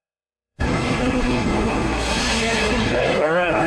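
A subway train running, a steady loud rumble that starts suddenly about a second in. A voice speaks over it near the end.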